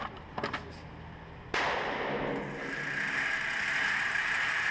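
A single gunshot in an indoor range, a sharp crack with a long echoing tail, preceded about a second earlier by two light clicks. Steady noise follows the shot.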